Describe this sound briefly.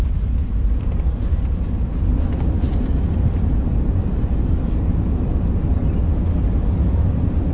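Steady low rumble inside the cabin of an Airbus A380 rolling on the ground after landing: engine and wheel noise heard through the fuselage.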